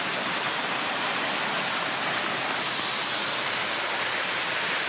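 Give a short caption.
Cascading waterfall pouring over rock ledges into a pool: a steady, even rush of falling water.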